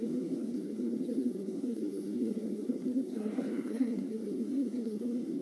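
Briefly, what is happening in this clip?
Steady low rushing noise with a faint hum and no speech, the background noise of the room or the recording.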